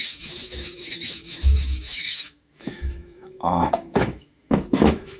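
Steel knife blade scraping across a handheld whetstone in a run of repeated sharpening strokes, which stop abruptly just under two and a half seconds in. A few scattered knocks follow.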